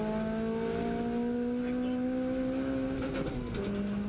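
A car's engine heard from inside the cabin while driving on track, pulling hard with its pitch slowly climbing. About three and a half seconds in the pitch drops at a gear change, then starts climbing again. Steady road and wind noise runs underneath.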